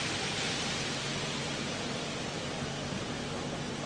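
Compressed air hissing out of a train, loudest at the start and slowly dying away over about four seconds, over the steady low background of a busy station hall.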